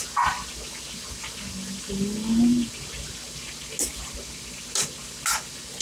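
Metal ladle scraping and knocking against a steel wok as cabbage, cauliflower and carrots are stir-fried: a loud hiss that cuts off abruptly in the first moment, then a few separate sharp clanks, four of them in the last two and a half seconds.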